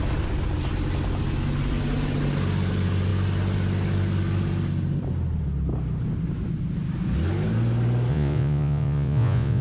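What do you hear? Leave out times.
Off-road 4x4's engine pulling along a dirt track, its note falling and climbing again several times as the throttle comes off and on.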